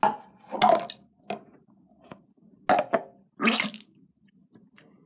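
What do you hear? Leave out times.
Someone eating with the mouth close to the microphone.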